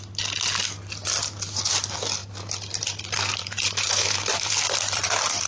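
Plastic courier packaging crinkling as it is handled and unwrapped by hand, in irregular bursts with brief pauses.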